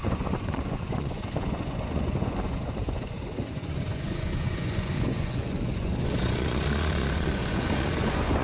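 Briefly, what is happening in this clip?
Wind buffeting the microphone over the steady running of a maxi-scooter's engine while riding.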